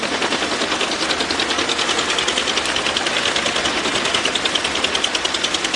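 Crane-fed wood chipper chipping a load of brush and branches: a rapid, steady clatter.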